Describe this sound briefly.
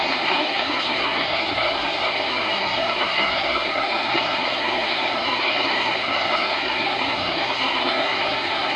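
Steady shortwave hiss and static from a Tecsun H-501X receiver in AM mode as it is tuned across empty frequencies of the 22-metre band, with no station coming through.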